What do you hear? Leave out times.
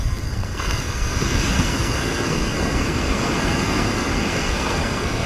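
Ocean surf washing up the beach, with wind rumbling on the microphone.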